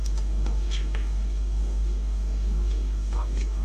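Steady low electrical hum, with a few faint, short mouth clicks and breaths from a man sitting quietly between spoken lines.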